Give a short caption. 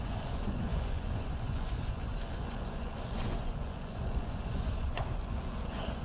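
Wind buffeting the handlebar-mounted camera's microphone and tyre noise as a bicycle rides along paved park paths, with scattered small knocks and rattles from bumps in the pavement.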